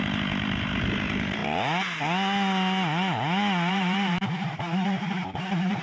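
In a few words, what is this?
chainsaw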